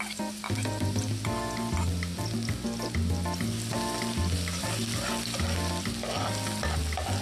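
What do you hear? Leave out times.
Minced garlic sizzling and frying in hot oil in a metal pot, stirred with a metal spoon that clicks and scrapes against the pan.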